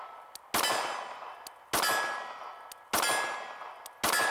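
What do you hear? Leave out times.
Glock 48 9mm pistol fired slowly and steadily.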